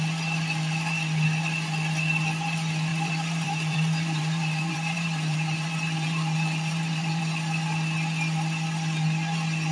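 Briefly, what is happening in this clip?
Kenwood countertop blender motor switched on and running at a steady pitch, blending carrots, ginger and water into juice.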